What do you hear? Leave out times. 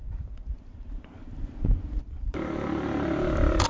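Street sound on a wearable camera: wind gusting on the microphone.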